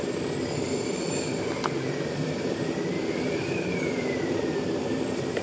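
A steady droning hum of machinery or blowing air, with a faint high whine that slowly rises and falls twice.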